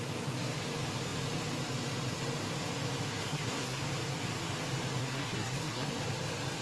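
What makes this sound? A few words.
background hum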